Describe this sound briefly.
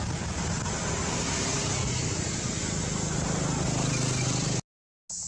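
Steady high-pitched insect drone from the trees.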